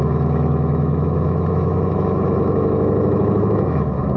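Engine and exhaust of a modified 800-horsepower American muscle car, fitted with Kooks long-tube headers and an AWE exhaust, running steadily while the car drives, heard from inside the cabin with the windows down.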